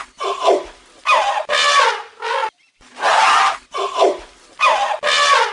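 Elephant calling: a series of loud, rough calls, some with a sliding pitch. The same sequence of calls is heard twice.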